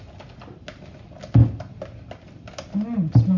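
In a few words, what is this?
spoon in bowl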